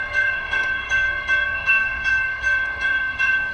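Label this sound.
crossing bell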